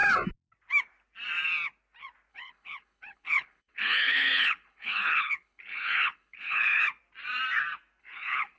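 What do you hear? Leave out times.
Chimpanzee calling.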